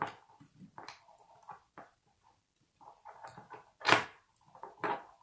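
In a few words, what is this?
plastic toy pieces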